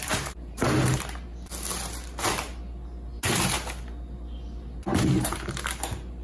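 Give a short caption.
Kitchen handling sounds.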